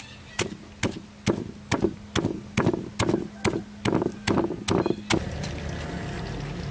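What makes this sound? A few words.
mortar and pestle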